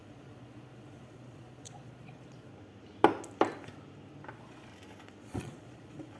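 Glassware set down on a glass tabletop: two sharp clinks about a third of a second apart as the glass coffee server is put down, then a softer knock about two seconds later as a drinking glass is set beside it.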